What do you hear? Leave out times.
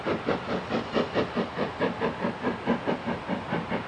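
Steam locomotive working hard on the approach: a steady rapid rhythm of exhaust beats, with some hiss, that grows louder as the engine draws nearer.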